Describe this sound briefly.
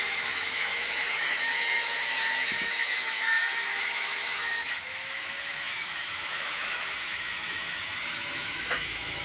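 Angle grinder cutting steel rebar.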